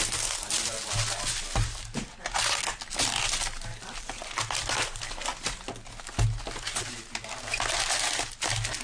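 Plastic shrink-wrap crinkling and a cardboard hobby box of Upper Deck Ice hockey cards being torn open, then foil packs rustling as they are pulled out, in irregular bursts with dull knocks of handling against the table.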